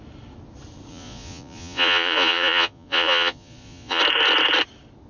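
CSX freight locomotive air horn sounding the grade-crossing signal of long, long, short, long. The first blast is faint and the last three are loud and close, each starting and stopping abruptly.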